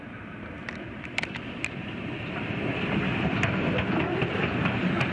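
Narrow-gauge steam locomotive and its train rolling past at close range, a rumble of wheels on rail that grows steadily louder as the engine draws level, with scattered sharp clicks from the wheels.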